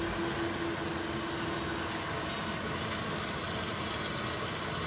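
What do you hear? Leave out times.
Hyd-Mech 23A horizontal bandsaw running with its blade turning: a steady mechanical hum with a held mid-pitched tone and a high hiss.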